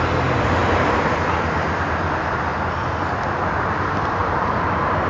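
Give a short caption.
Road traffic.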